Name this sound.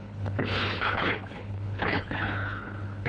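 teacups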